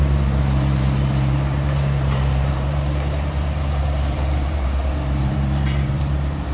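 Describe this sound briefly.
Kubota U48-4 mini excavator's diesel engine running steadily, its low hum changing note now and then as the arm and bucket are worked.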